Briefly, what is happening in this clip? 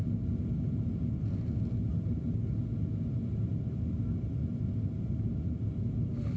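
Steady cabin roar of a Boeing 777-300ER on approach, heard from a window seat.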